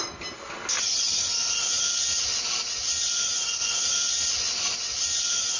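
Flat hand file held against a steel spur gear turning in a metal lathe, giving a steady rasping hiss from about half a second in until near the end, over the lathe's running.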